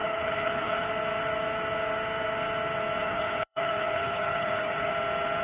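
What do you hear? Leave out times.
FPV drone's motors whining steadily, several close tones that sag slowly in pitch.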